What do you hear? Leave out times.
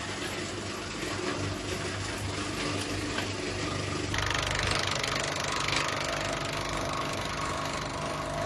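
PTO-driven wood chipper run by a Massey Ferguson tractor engine, chipping beech branches and blowing the chips out of its discharge chute. The machine noise swells as wood is drawn in and chewed, and the sound changes abruptly several times.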